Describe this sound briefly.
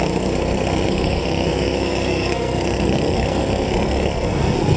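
Go-kart engine running hard, heard from on board, its pitch rising and falling again and again as the kart speeds up on the straights and slows for the corners.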